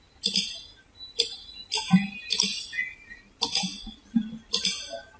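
Computer mouse clicking: a string of short, sharp clicks, some in quick pairs, coming irregularly about once a second, as a wire is placed point by point in circuit-design software.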